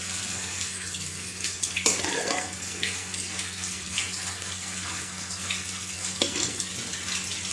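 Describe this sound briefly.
Steady rushing hiss with a low hum beneath it, and a few faint knocks.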